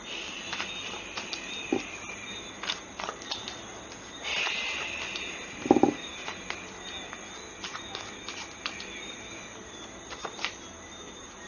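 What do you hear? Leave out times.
A deck of playing cards being shuffled by hand: faint, irregular clicks and short soft slides of cards, over a steady high-pitched background hiss.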